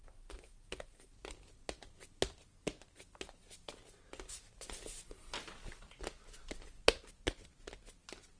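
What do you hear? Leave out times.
Footsteps of a person walking: a run of irregular light taps and knocks.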